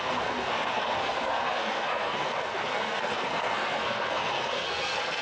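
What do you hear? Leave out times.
WDM3D diesel locomotive sounding its sharp horn.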